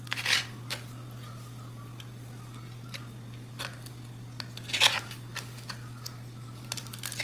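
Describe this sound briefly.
Kitchen knife cutting the tails off shrimp against a wooden cutting board.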